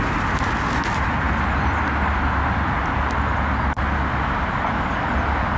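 Steady outdoor background noise: a low rumble with an even hiss over it, broken by a brief dropout about four seconds in.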